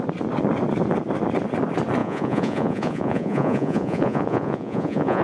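Wind rushing over the microphone with the steady rumble and frequent clatter of a passenger coach's wheels on the track, heard from the coach's open doorway as the diesel-hauled express pulls out and gathers speed.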